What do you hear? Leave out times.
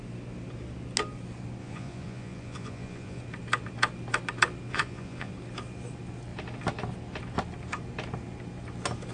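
Scattered light clicks and taps from a reef-light mounting bracket and its legs being handled and fitted together, with small screws started into the bracket with a screwdriver.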